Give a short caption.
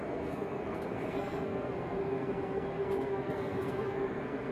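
Train of passenger coaches rolling past on the track.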